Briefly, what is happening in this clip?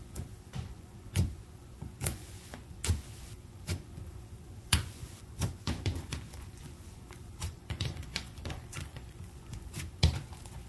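Hands squeezing, kneading and stretching slime, giving irregular sharp pops and clicks, a few of them longer and crackling.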